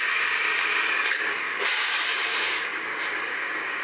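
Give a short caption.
Lionel GE Evolution Hybrid model locomotive's onboard sound system starting up.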